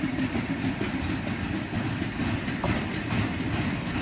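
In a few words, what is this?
freight train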